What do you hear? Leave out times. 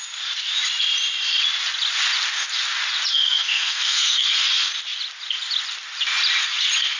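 Small birds chirping and calling in the background: many short, high chirps, over a steady hiss.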